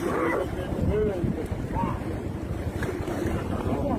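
Wind buffeting the microphone over small waves in shallow sea water, with a few short rising-and-falling voice-like calls about half a second, a second and two seconds in.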